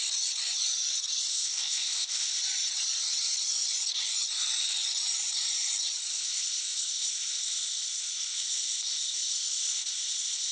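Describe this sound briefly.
Angle grinder with a sanding disc running steadily on the surface of a wooden slab, a high-pitched whine and hiss.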